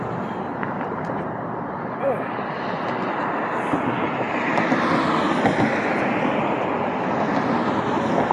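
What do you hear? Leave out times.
Street traffic: cars driving past.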